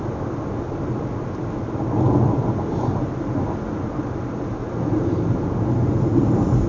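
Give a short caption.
Car driving at road speed, heard inside the cabin: a steady low rumble of tyres and engine.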